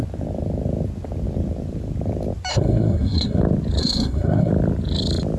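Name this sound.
cat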